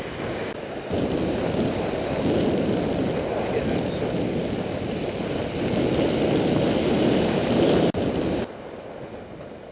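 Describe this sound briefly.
Wind rushing over a cyclist's helmet-camera microphone while riding on a road, mixed with road and traffic noise.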